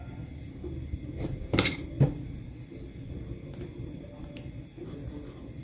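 A few faint, sharp snips of scissors cutting a knotted strand of doll hair, the clearest about two seconds in.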